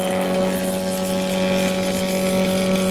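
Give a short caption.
Startrite PT 260 planer-thicknesser switched on.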